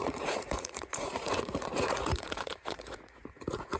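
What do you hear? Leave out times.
Cardboard toy box being opened and a die-cast toy car pulled out of its thin plastic wrapper.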